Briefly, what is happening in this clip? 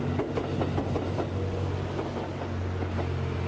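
Series 87 Twilight Express Mizukaze diesel-electric train running past: a steady low engine drone, with the wheels clicking over rail joints in quick repeating groups.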